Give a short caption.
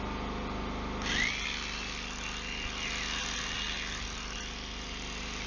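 Electric sheep-shearing handpiece running as it cuts through the fleece, a steady mechanical hum with a high whine that wavers as the cutter moves.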